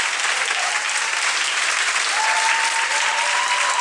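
Audience applauding steadily, with a few drawn-out cheering voices over the clapping from about two seconds in.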